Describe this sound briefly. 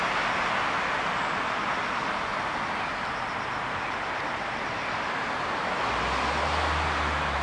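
Drone of a passing engine.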